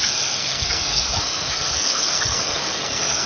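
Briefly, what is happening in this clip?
Steady high-pitched hiss of forest ambience.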